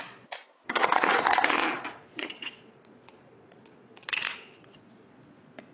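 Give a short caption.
Small toy drink cans clattering out of a plastic toy vending machine and rolling across a hard floor, in several bursts of rattling, with a few light plastic clicks and taps later on.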